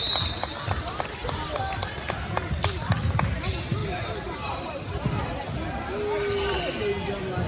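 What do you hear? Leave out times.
Basketball game sounds on a hardwood gym court.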